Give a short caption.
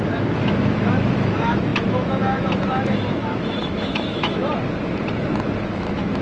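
Steady drone of a bus engine and road noise, heard from inside the moving bus, with voices in the background.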